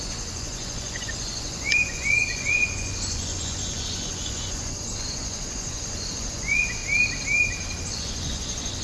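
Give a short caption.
Small birds calling at a seed feeder.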